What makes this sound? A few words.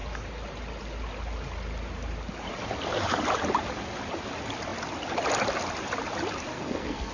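creek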